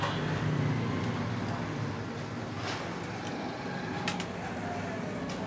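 Steady low background rumble with a few light metal clicks as small tools and parts are handled at a sewing machine's needle clamp.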